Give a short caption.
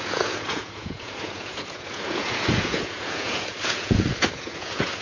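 Footsteps crunching and scuffing through dry fallen leaves.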